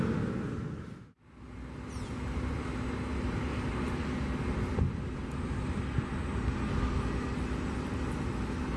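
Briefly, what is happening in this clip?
Airliner jet engines heard from across the airfield.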